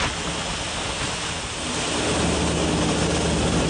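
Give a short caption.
Speedboat running at high speed.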